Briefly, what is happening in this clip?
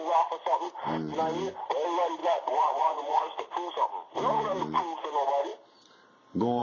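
Continuous talking heard through a thin, narrow-band line that sounds like a phone or radio.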